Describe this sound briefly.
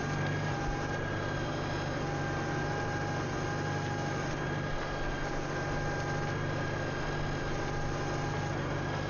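Tractor engine running under load while pulling a mouldboard plough through wet soil, with a steady high whine over the engine note.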